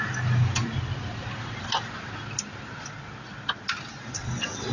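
Socket ratchet clicking in a few sharp separate clicks as it is worked on a bolt in an engine bay, over a low steady hum.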